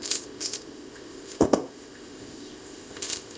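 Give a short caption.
Small metal clicks and clinks from handling a Kodak Retina IIIc shutter assembly and a small screwdriver on the workbench.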